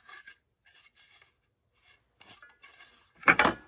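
A wooden strip of frame moulding being handled and turned over, with faint rubs and taps, then set down on the table saw's metal top with a knock and slide about three and a half seconds in. The saw is not running.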